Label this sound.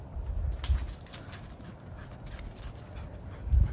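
dog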